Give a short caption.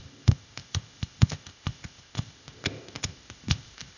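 Fingertips coated with the sticky resin of a Youkai Kemuri toy pressed together and pulled apart right at the ear of a dummy-head microphone.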